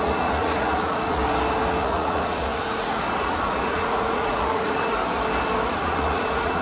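ProTeam Super Coach backpack vacuum running steadily: a rush of suction with a steady motor tone, as its floor tool is worked over carpet.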